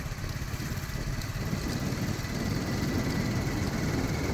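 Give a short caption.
Motorcycle engine running steadily as it rides along.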